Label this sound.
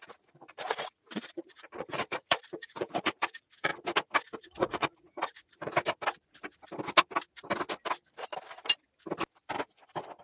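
drill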